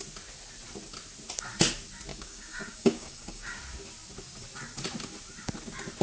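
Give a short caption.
Electrical wires being handled inside a metal distribution board: rustling and scraping, with a few sharp knocks against the enclosure.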